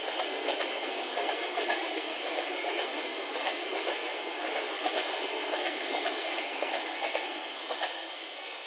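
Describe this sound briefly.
LHB passenger coaches of an express train rolling past at speed: a steady rush of wheels on rail with quick, dense clatter over the rail joints.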